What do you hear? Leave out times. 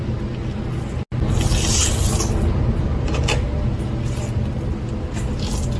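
Wet squelching and rubbing of raw squid being handled on a plastic cutting board as the head and innards are pulled free of the body.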